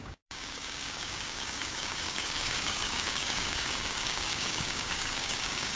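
Cheese-topped baked potatoes sizzling in their glass casserole dish: a steady hiss with fine crackling, starting after a brief gap about half a second in.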